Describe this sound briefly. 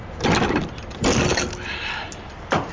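Metal hardware of a semi-trailer's rear swing door clanking and rattling as the door is handled and swung open against the trailer's side.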